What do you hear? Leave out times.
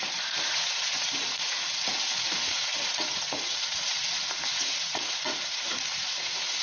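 Chopped onions and garlic sizzling in hot oil in a nonstick pan as they sauté, with a steady hiss. A spatula stirring them adds frequent scraping and tapping clicks.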